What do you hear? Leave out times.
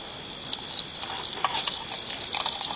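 Hot sausages frying in oil in a steel canteen cup over an alcohol burner: an irregular sizzle of crackles and pops.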